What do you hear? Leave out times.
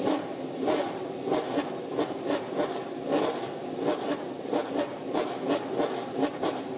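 Suzuki MotoGP racing motorcycles' inline-four engines being warmed up.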